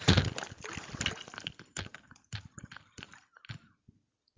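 Lake water splashing and sloshing around a foam board as a swimmer lying on it kicks and paddles, with a heavy splash just after the start, then smaller splashes and drips thinning out.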